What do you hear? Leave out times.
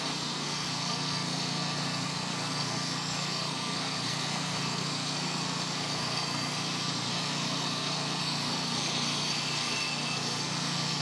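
Tru-Cut HS-70 bandmill running steadily under load, its engine and band blade sawing through a wide log in one continuous cut.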